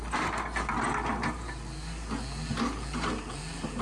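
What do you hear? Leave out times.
Excavator working in soil: its diesel engine runs steadily, its note rising and falling as the hydraulics are worked, with frequent sharp knocks and clatters from the bucket and arm.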